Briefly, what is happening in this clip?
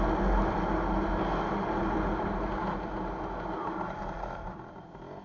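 WSK 125 motorcycle's single-cylinder two-stroke engine running under load while riding, with low wind rumble on the microphone.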